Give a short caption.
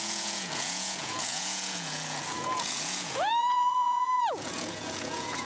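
A big mud-bog truck engine revs up and down as the truck churns through the mud pit, over steady crowd chatter.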